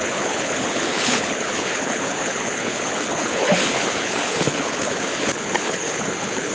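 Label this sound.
stream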